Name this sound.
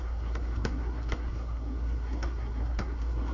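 stylus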